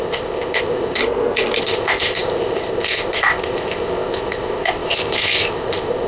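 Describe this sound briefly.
Ice cubes clinking against a drinking glass as a straw stirs strawberry milk, a scattered string of light clicks.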